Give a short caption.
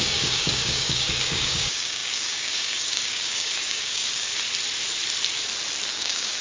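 A vegan steak and a beef steak sizzling on an electric grill plate, with several sharp knocks of a utensil on the plate as they are handled.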